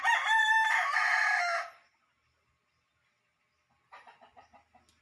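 A rooster crows once, a loud call about two seconds long. It is followed near the end by a quick run of short clucking calls.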